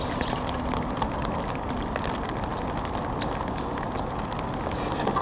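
Rain pattering steadily on a fishing umbrella, with scattered small drop ticks. A short cluster of louder knocks comes near the end.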